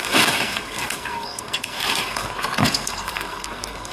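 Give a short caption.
A large knife blade chopping into a slender wooden sapling.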